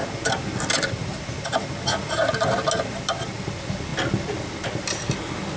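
Light, irregular metallic clicks and taps as a new coil spring is handled and fitted against the steel self-adjuster hardware of a drum brake.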